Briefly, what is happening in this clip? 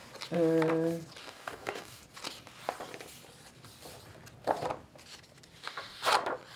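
Pages of a large book being turned by hand: paper rustling and flapping in short sweeps.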